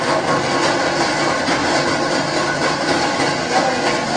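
Blender motor running steadily at high speed, churning a pitcher of ice, water and frappe powder.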